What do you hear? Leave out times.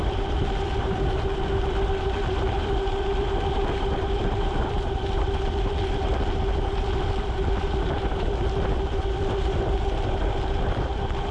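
Ariel Rider Grizzly e-bike's electric hub motor whining at one steady pitch while cruising at about 33 mph, over a steady low rumble of wind and wet tyres on the road.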